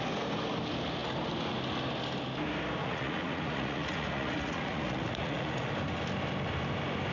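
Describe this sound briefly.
John Deere 3046R tractor's diesel engine running steadily, driving a front-mounted PTO snowblower that is throwing snow, with a steady rushing noise over the engine's even low note.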